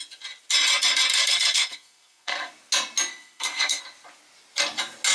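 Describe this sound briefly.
Nuts and a handwheel being fitted by hand onto a steel threaded rod and frame, giving irregular short scraping bursts and sharp metal clinks.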